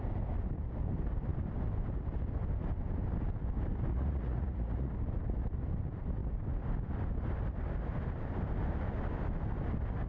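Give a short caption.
Steady rush of wind buffeting a camera microphone on a motorcycle at highway speed, mixed with the motorcycle's engine and tyre noise on the road.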